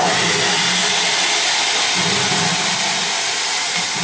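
A glass pot lid is set down with a sharp clink just after the start, then a steady hiss of food frying in the uncovered steel pot.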